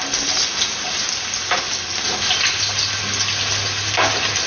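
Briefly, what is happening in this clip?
Cubed potatoes sizzling as they go into hot oil with coriander and nigella seeds.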